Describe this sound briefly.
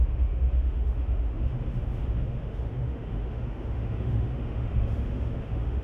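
Hyundai Rotem metro train at a station.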